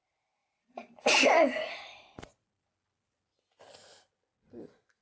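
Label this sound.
sneeze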